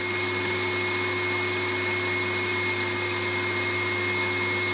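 Countertop blender motor running steadily, grinding toasted sesame seeds with oil into tahini, with a steady high whine over the motor noise.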